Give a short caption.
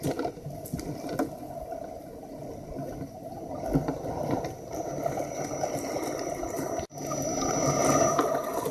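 1/10-scale Axial SCX10 RC crawler driving over dry leaves and twigs: the small electric drivetrain runs with a thin steady whine while the tyres crunch and scrape through the leaf litter.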